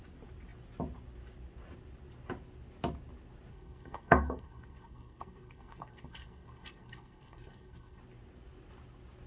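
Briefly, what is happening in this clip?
Dachshund chewing and biting raw chicken, with irregular crunches spread through.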